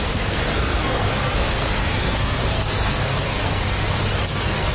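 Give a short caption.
Backyard songbirds calling.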